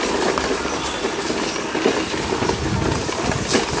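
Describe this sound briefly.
Wheelchair wheels rattling over cobblestone paving, a continuous jittery clatter.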